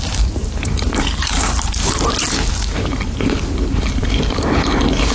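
Close-up biting and chewing of a pan-fried egg and mozzarella flatbread: a run of crisp crunches and chewing clicks.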